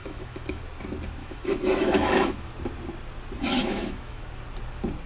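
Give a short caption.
Workshop handling noises from parts and hand tools: scattered small clicks and knocks.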